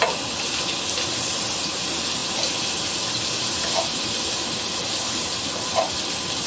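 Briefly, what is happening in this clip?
Italian sausage meat sizzling as it fries in a pan, with short clicks and taps now and then as a utensil breaks the meat up against the pan.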